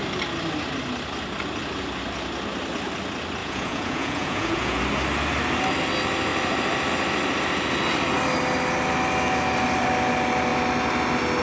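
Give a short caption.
Fire truck diesel engine running at raised revs, with a steady high whine over it.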